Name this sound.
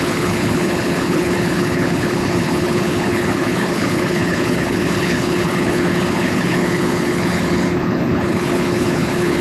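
truck engine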